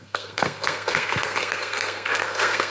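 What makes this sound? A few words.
applause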